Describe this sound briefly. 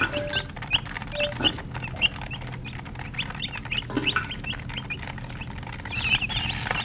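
A flock of baby chicks peeping nonstop, many short, high chirps overlapping.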